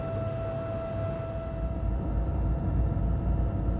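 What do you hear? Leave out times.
Helicopter cabin noise in flight.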